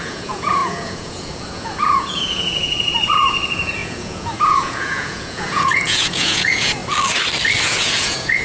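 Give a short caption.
Birds calling.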